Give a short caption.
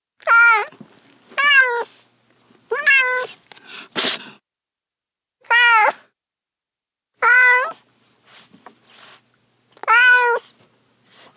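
A cat meowing over and over.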